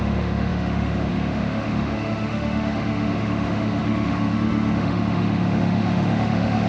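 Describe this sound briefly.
Ferrari 360 Spider's 3.6-litre V8 idling steadily.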